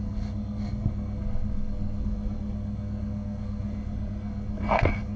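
Steady electrical hum, with a felt-tip pen scratching across paper about one and a half seconds in as the answer is double-underlined, then a short, louder rustle about five seconds in.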